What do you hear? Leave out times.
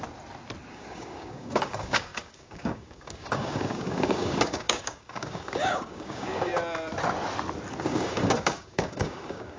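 Skateboard riding a wooden backyard mini ramp: a continuous rolling rumble of the wheels on the ramp surface, broken by repeated sharp clacks and knocks of the board and trucks against the deck and coping.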